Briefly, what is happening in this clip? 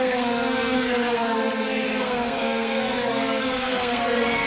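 A pack of racing scooters lapping a circuit, several engines at high revs at once, their pitches sliding up and down as they brake and accelerate.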